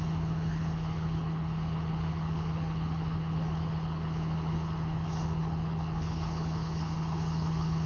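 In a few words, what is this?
diesel train engine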